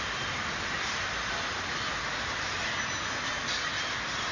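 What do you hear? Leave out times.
A steady din of many voices talking over one another, with no single voice standing out.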